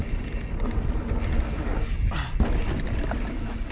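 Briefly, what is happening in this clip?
Mountain bike riding fast down a dry dirt trail: tyres rolling over dirt and roots with frequent knocks and rattles from the bike over bumps, under a heavy rumble of wind on the microphone.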